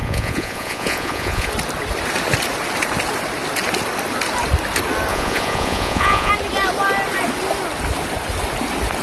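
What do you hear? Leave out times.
Shallow stream water running over pebbles, a steady rushing.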